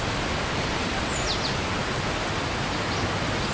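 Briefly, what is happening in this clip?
Steady outdoor ambience, an even hiss with a few faint bird chirps.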